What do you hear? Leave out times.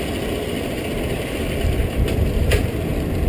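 Bicycle being ridden on asphalt: a steady low rumble of tyres and wind on the microphone.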